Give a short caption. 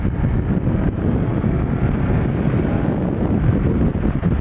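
Wind rushing over the microphone, with a Yamaha FZR1000 motorcycle's inline-four engine running underneath as the bike rides along, steady throughout.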